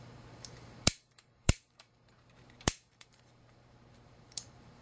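Piezo gas grill igniter snapping four times, a sharp click each time the button is pressed and a high-voltage spark is fired into a multimeter, with about a second or more between clicks.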